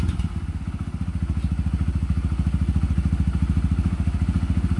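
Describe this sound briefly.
Kawasaki Barako 175's single-cylinder four-stroke engine running, revved with the throttle in short bursts several times.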